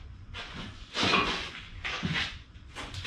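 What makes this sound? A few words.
workbench clatter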